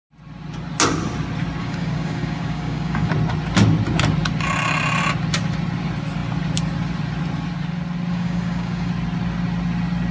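A steady low electrical hum from motor-control-center switchgear. Over it, the sharp clicks, knock and brief scrape of a portable racking head being handled and fitted against the steel bucket door.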